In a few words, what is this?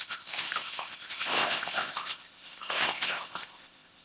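insects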